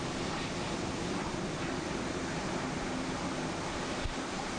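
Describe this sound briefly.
A moving train carriage: a steady rush of wind and wheel noise with a low steady hum.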